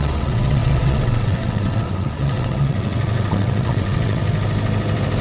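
Classic Lada's four-cylinder engine running steadily at low revs as the car moves slowly through deep snow on wheels fitted with tractor-style tracks, with faint light ticks recurring throughout.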